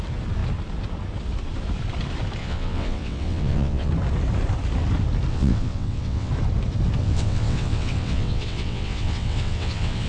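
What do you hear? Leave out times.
Dirt bike engine running at low speed on rough grass, largely covered by wind buffeting the helmet camera's microphone in a steady low rumble.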